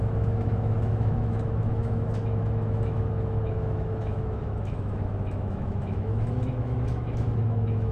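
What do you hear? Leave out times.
Cabin sound of a Volvo B7RLE city bus and its seven-litre six-cylinder diesel: the engine drones while the bus rolls and slows.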